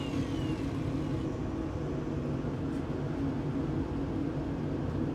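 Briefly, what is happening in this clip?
Cordless drill running in repeated short bursts, with clicks and clatter from tool work on the truck's body.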